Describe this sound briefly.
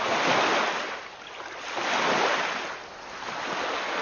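Waves washing in and out.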